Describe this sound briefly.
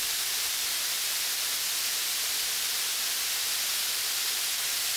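Small man-made waterfall pouring over rocks into a stream.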